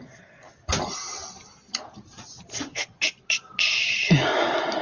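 A few quiet, separate computer clicks from a host sending a message, then a long breathy exhale near the end.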